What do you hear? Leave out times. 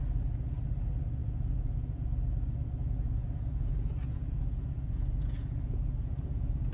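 Car engine idling, a steady low rumble heard from inside the cabin.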